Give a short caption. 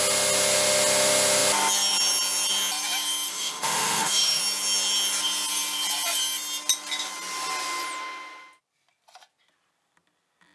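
Circular saw bench ripping larch stock lengthwise: the blade's steady high whine mixed with the noise of the cut.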